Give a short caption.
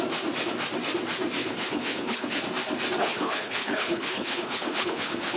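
Hot-bulb engine running in a boat's engine room.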